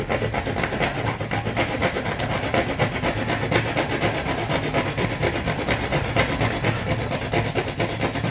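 A small hand tool scraping back and forth in quick, even strokes along the steel rail of old Jouef model railway track, cleaning it down to bare metal to take solder.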